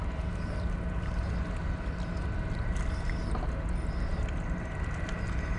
Köln, river Rhein, ambience at the river bank, freighter departs from the opposite landing stage
(Sony PCM D50, DPA4060)